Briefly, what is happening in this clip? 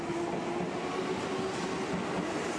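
Seibu 20000 series electric train pulling away and accelerating: a motor whine rising in pitch over the rumble and clatter of wheels on the rails. It swells as the cars pass.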